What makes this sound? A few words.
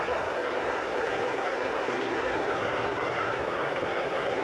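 freight train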